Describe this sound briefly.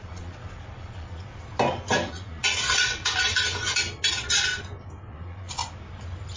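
Lemon water poured from a steel pot into metal tumblers in several separate pours.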